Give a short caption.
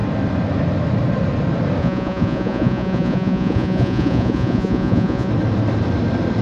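Two NR class GE diesel-electric locomotives hauling a freight train slowly past.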